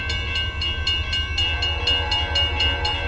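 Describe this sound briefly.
Vintage Western Railroad Supply electro-mechanical crossing bell ringing in rapid, even strokes as the crossing is activated for an oncoming train, over the low rumble of the approaching train.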